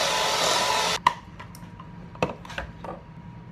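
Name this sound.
hand mixer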